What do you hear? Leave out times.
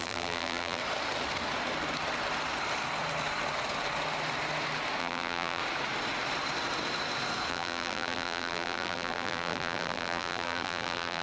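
G-gauge model freight train rolling along the track: a steady rumble and hiss of wheels and motors, with no breaks or pauses.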